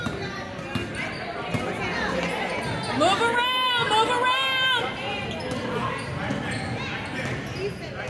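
Basketballs bouncing on a hardwood gym floor during a youth game, with voices in a large reverberant gym. Two loud high-pitched squeals come about three and four seconds in.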